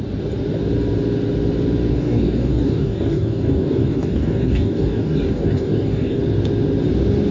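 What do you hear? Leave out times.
Car driving along a city street.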